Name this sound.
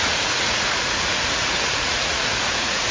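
waterfall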